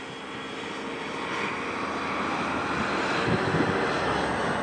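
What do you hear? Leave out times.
Jet airliner passing.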